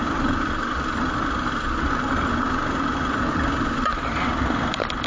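Hero Xpulse 200 motorcycle's single-cylinder engine running steadily while the bike rolls slowly over a loose, stony dirt track, with tyre and suspension noise. There is a sharp knock past the middle and a quick run of knocks near the end.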